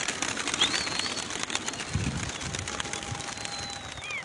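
A large flock of pigeons taking off and flying up, the dense clatter of many wings flapping at once. High whistled notes come about a second in and again near the end.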